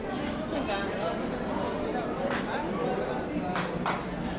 Santiago, Région métropolitaine de Santiago, Chili - Al mercado central
Al mercado central
Santiago, Santiago Metropolitan Region, Chile, 13 December 2008, 14:01